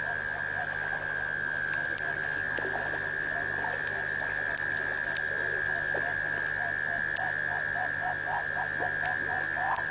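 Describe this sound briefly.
Night frog chorus: rows of rapid pulsing croaks over a steady high-pitched hum.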